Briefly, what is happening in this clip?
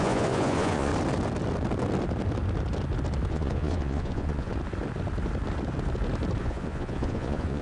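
Double-stack container freight train rolling past: a steady rumble of wheels on rail, with wind buffeting the microphone.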